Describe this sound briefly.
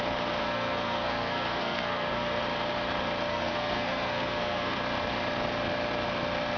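Honda 20-horsepower V-twin engine running steadily, driving a Harbor Freight generator head.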